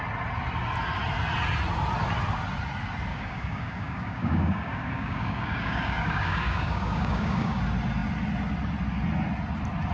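Road traffic passing: a low rumble with a faint hiss that swells and fades twice, with one short bump about halfway through.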